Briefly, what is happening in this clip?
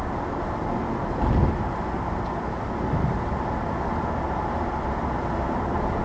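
Car driving at highway speed: steady tyre and road noise.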